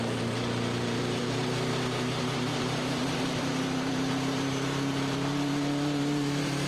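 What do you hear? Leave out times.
Orange Fiat farm tractor's diesel engine at full throttle pulling a tractor-pulling sled, running loud and steady.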